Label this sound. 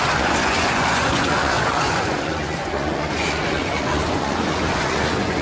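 machinery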